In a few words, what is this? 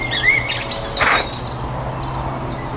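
birds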